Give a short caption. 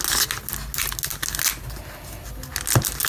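Irregular scraping and crinkling from homemade nail-stamping tools in use: a scraper worked over a stamping plate and a stamper whose head is wrapped in plastic.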